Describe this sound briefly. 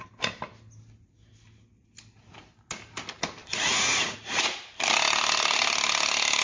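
Cordless impact wrench hammering in several bursts.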